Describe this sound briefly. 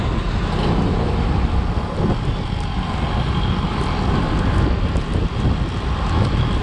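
Wind rushing over the camera microphone on a moving motorcycle, with engine and road-traffic noise beneath it. Vehicle horns sound several times.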